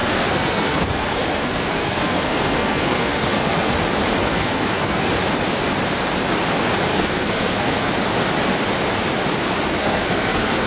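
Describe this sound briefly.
Whitewater rapids of a mountain river rushing over boulders: a loud, steady, unbroken rush of water.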